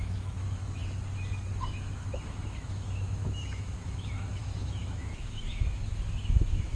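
Wild birds chirping and calling in the riverside trees, short scattered calls over a steady low rumble, with a few low thumps about three-quarters of the way through.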